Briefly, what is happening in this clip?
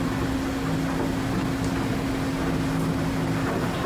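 Steady mechanical rumble and hum of running salt-mine shaft hoist machinery.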